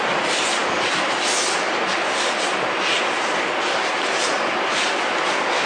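Soft swishing of a cotton aikido gi and knees and feet brushing over tatami mats as a child knee-walks (shikko), about two swishes a second over a steady background hiss.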